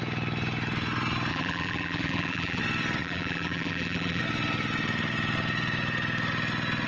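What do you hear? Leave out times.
Hand tractor's diesel engine running steadily while pulling a plough through dry paddy soil.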